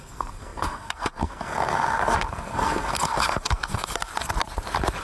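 Footsteps with a run of sharp clicks and knocks, and a rustling hiss for about a second starting near two seconds in.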